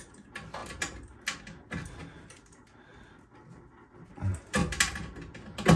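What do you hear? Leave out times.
Scattered small clicks, taps and scrapes of metal being handled inside a furnace cabinet as a replacement transformer's mounting screw is started by hand.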